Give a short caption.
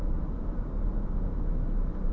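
Road and engine noise inside a moving car's cabin.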